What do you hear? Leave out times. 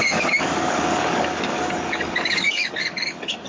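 Small excavator's diesel engine running steadily.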